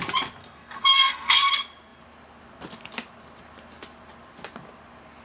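Handling noises as a case is sorted out on a workbench: two short, loud, high squeaks about a second in, then a few light clicks and knocks.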